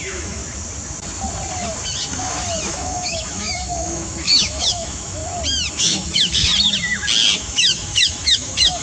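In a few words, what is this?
goose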